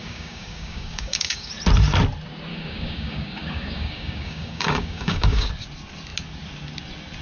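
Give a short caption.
Self-adjusting wire stripper clacking as its jaws clamp and pull the insulation off thin wire.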